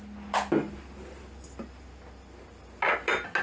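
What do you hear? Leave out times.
Enamel pot and ceramic kitchenware clinking and knocking as they are handled and set down on a table: a scattering of sharp clinks.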